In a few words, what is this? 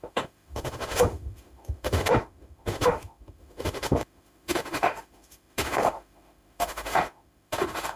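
knife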